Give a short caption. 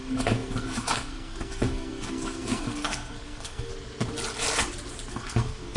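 Hands unpacking a cardboard hobby box of trading card packs: scattered taps, clicks and wrapper crinkles as the packs are lifted out.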